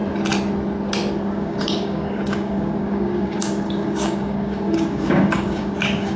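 A person chewing and smacking soft food close to the microphone: irregular wet clicks and squishes of mouth and lips while eating by hand, over a steady low hum.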